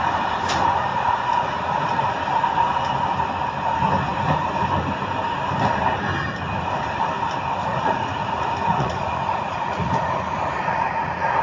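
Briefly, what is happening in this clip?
Passenger train running, heard from the rear end of the last carriage.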